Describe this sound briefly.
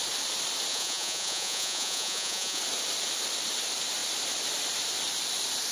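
Waterfall pouring onto rocks: a steady rush of falling water.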